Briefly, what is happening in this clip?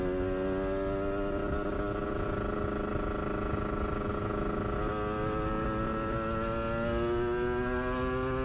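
Kawasaki Ninja 150RR two-stroke single-cylinder engine heard from the saddle under way.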